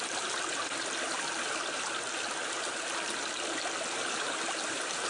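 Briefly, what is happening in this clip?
Shallow stream running over rocks, a steady rushing and trickling, with scattered sharp clicks and knocks.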